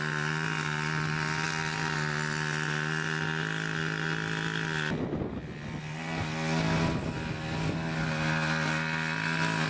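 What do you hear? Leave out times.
Chainsaw running at full throttle as it cuts into a tree trunk.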